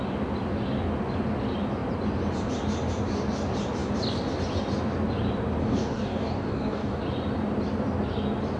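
House sparrow chirping, a run of short high chirps starting about two seconds in, over a steady low background rumble.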